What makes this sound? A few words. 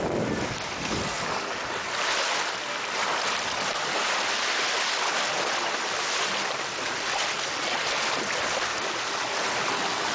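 sailboat hull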